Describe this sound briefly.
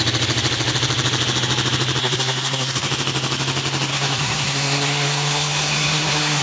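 Allis-Chalmers D21 farm tractor's diesel engine pulling a weight-transfer sled under full load, running hard and steady with a high whine climbing in pitch.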